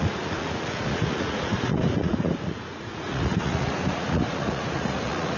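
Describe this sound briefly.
Rough sea surf rushing and breaking.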